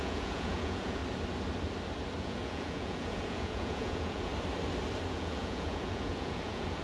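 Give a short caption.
Ocean surf breaking and washing up a sandy beach: a steady rushing noise with a strong low rumble underneath, no single wave standing out.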